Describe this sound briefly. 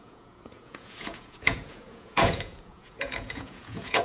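Scattered sharp metal clinks and knocks as welded 7075 aluminium test pieces are handled and clamped in a steel bench vise.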